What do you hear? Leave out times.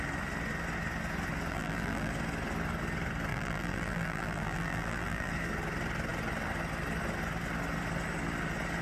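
Turbine helicopter running on the ground, a loud steady engine and rotor noise.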